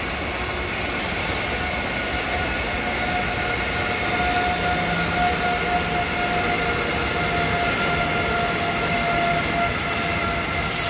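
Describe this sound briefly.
Electric freight train with hopper wagons rolling through a station: a steady rumble of wheels on rail with a whine of several steady tones.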